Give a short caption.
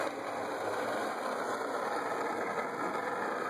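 Steady rolling noise with a car engine running underneath, heard while being towed on a rope behind the car over a concrete garage floor.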